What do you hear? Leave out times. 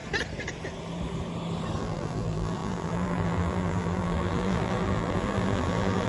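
Semi truck's diesel engine running steadily with a low hum, growing louder as the cab comes closer.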